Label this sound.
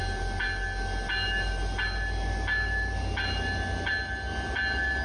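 locomotive bell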